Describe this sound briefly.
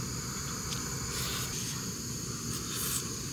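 Someone eating kalguksu noodles with chopsticks.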